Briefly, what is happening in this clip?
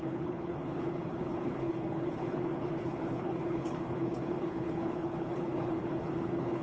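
Steady jet airliner cabin noise during the descent: engine and airflow rush with a steady low drone, growing slightly louder.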